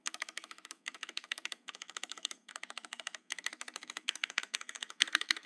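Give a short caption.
Typing on an Owlab Vento80 mechanical keyboard with stock, factory-lubed Cherry MX2A Black switches on an aluminum plate and GMK Space Cadet keycaps.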